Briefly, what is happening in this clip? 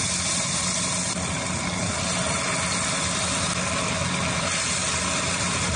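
Tofu deep-frying in oil.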